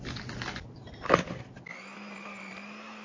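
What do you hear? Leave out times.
Brown sugar tipped into a bowl of creamed butter with a rustling scrape and a knock.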